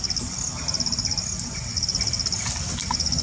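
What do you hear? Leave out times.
Insect chorus.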